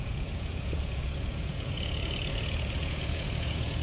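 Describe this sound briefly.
Vintage farm tractor engines running as tractors drive past one after another, with others idling.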